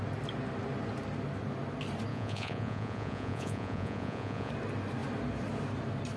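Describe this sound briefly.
Pieces of raw oxtail being laid into an empty metal pan from a plastic colander: a few short knocks and clanks of meat, colander and hand against the pan.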